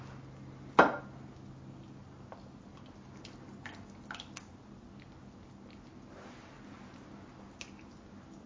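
Plastic slotted serving spoon knocking and clicking against a ceramic slow-cooker crock and plate while scooping chicken and sauce. One sharp knock comes about half a second in, a cluster of lighter clicks follows a few seconds later, and there is a soft wet slosh of sauce being stirred.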